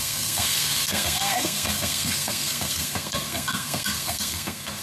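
Onion, garlic, ginger and chopped tomato sizzling in hot oil in an aluminium pot while a spatula stirs them, with repeated clicks and scrapes of the spatula against the pot.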